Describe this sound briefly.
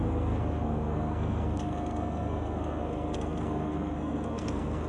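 John Deere 2210 sub-compact tractor's three-cylinder diesel engine running steadily under load, with a whine that rises and drops away as the loader hydraulics push and lift a fallen apple tree trunk.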